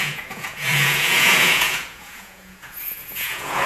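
Cabinet drawer being slid out and pushed back on its runners: three rubbing slides, the middle one the longest, about a second.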